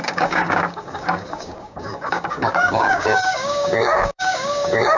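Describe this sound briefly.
A flock of roosters clucking and squawking.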